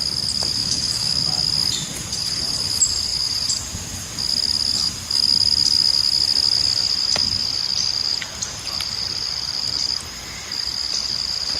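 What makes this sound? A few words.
insects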